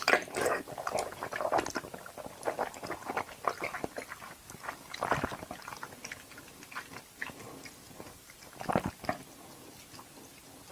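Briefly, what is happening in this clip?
Close-miked ASMR eating sounds: a person biting and chewing watermelon and konjac jelly. The bites and chews come in irregular bursts.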